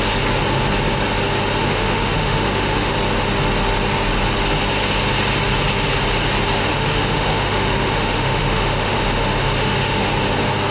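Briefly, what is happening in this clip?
Steady electric machinery hum with a hiss, from the skid conveyor that carries and turns a bare car body shell.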